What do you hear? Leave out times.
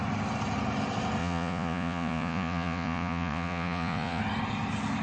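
Self-propelled windrower's diesel engine running steadily under load as the machine mows grass, slowly fading as it moves away.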